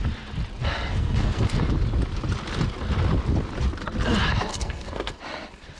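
Giant Trance full-suspension mountain bike riding a dirt singletrack: knobby tyres rolling and the bike rattling and knocking over bumps, with wind buffeting the microphone. The rumble eases about five seconds in.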